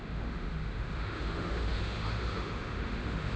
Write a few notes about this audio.
At the intersection, Traffic Sound, Binaural recordings, Zoom H4n+ Soundman OKM II